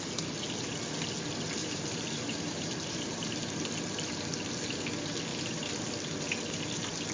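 Two steaks sizzling in oil in a frying pan: a steady hiss with many small crackles and pops.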